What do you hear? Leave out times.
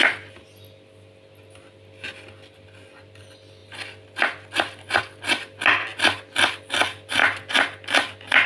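Kitchen knife chopping fresh ginger on a wooden cutting board.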